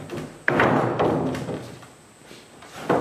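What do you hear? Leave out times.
A large plywood sheet being set down and shifted on a wooden 2x4 table frame: a string of wooden thumps and knocks.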